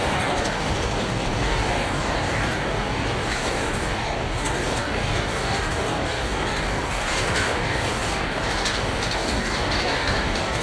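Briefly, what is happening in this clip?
Covered hopper wagons of a long freight train rolling past at close range: a steady noise of steel wheels running on the rails.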